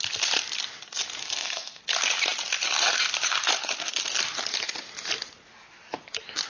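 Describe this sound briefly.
Foil trading-card pack being torn open.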